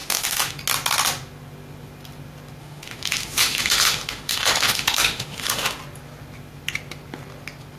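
Crinkling of a thin printed wrapper being torn and peeled off an egg-shaped plastic lollipop capsule, in two spells of rustling bursts, with a few faint clicks near the end.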